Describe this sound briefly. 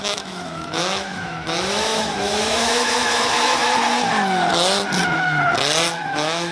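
Toyota Corolla KE70 drift car engine held high in the revs, dipping and surging again and again as it is driven sideways, with the tyres squealing and skidding throughout.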